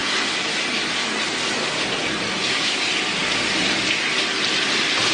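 Handheld shower sprayer running, water spraying onto a wet German Shepherd's coat in a stainless steel grooming tub: a steady hiss.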